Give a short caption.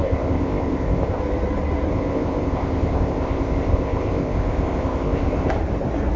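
British Rail Class 313 electric multiple unit heard from inside the passenger saloon while running.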